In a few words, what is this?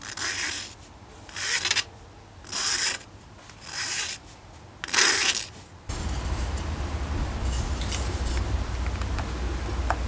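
hand file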